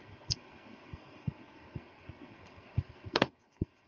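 Scissors snipping a thin paper strip in a few separate small cuts, then a louder clatter near the end as the scissors are set down on the table.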